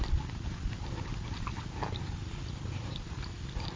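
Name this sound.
ambience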